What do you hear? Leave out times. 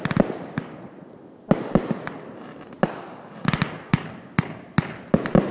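Massed bottle rockets and other fireworks going off together, set off by a burning trough of kerosene-soaked newspaper.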